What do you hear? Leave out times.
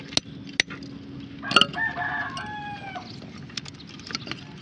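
Claw hammer cracking snail shells against rock to get the hermit crabs out, in sharp, irregular knocks.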